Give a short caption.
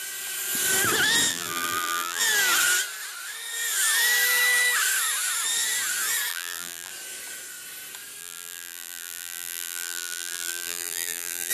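Toy mini quadcopter's small electric motors and propellers whining, the pitch wavering and gliding up and down as the throttle changes.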